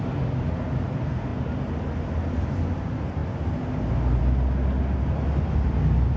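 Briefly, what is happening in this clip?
City traffic on wet roads: a steady wash of engine and tyre noise.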